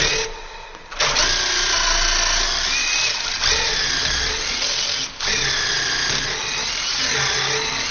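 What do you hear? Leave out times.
Cordless brushless drill driving a stubby bit through a right-angle attachment, boring through the wooden newel post into the handrail. The motor whine rises and falls in pitch as the bit bites and eases off.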